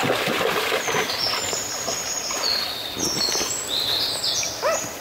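A songbird singing faintly, a run of high, steady notes stepping up and down in pitch, over a few soft plinks of water dripping from a kayak paddle.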